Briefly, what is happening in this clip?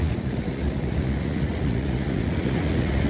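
Heavy storm surf breaking and washing across the beach at high tide, its hiss swelling several times as waves break, with wind buffeting the microphone in a steady low rumble.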